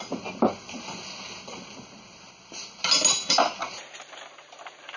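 Metallic clicks and clinks of brake lines being worked out of their holder: one sharp click about half a second in, then a quick rattle of clinks around three seconds in.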